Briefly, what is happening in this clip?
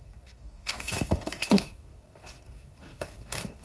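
A capuchin monkey handling a hardcover book: soft rustles and taps of paper pages and the cover.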